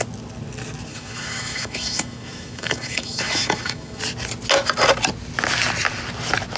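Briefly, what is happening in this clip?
Sticker sheets and paper being handled and shuffled by hand: soft rustling and crinkling with scattered light taps.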